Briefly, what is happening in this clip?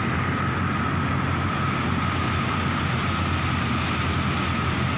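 Fast muddy floodwater rushing and churning through a concrete channel: a loud, steady, unbroken rush of water.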